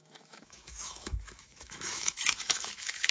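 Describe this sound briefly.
Rustling and scraping from a nitrile-gloved hand handling a steel pipe wrench on a towel.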